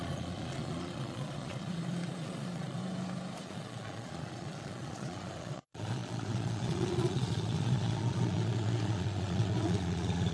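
John Deere 5050D tractor's three-cylinder diesel engine running steadily while driving on a dirt track. The hum fades a little, breaks off abruptly about five and a half seconds in, then returns louder and close.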